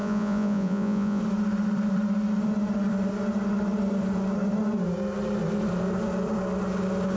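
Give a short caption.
Small FPV quadcopter drone's electric motors and propellers whining, heard up close from the drone's own camera.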